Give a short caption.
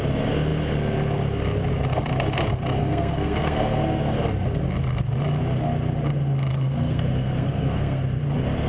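Side-by-side UTV engine running under load, its pitch rising and falling again and again as the throttle is opened and let off over rough ground, with steady wind and gravel noise.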